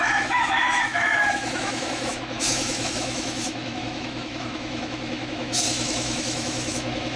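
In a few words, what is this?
rooster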